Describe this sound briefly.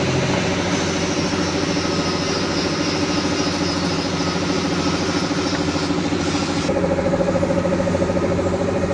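Electric machine motor running steadily with a continuous whine.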